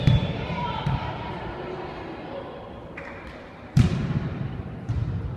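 A volleyball struck hard about four seconds in: one sharp smack that rings on in a large echoing gym, with smaller ball thuds near the start and players' voices around it.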